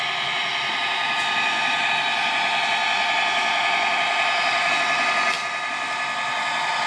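Sound decoder in a model Class 66 diesel locomotive playing its diesel engine sound through a small onboard speaker: a steady, thin drone without deep bass. It grows a little louder as the locomotive comes nearer.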